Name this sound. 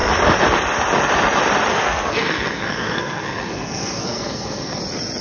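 propane torch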